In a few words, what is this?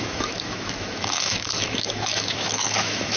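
food crunching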